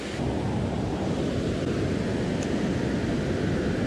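Steady rush of a waterfall pouring into a pool, with whitewater rapids below it.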